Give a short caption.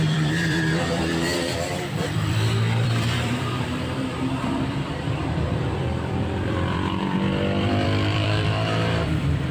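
A hand saw's teeth being sharpened with a file.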